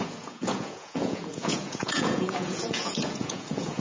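Hard footsteps on a stone floor, a few sharp, irregular knocks echoing in a vaulted stone tunnel, with voices murmuring in the background.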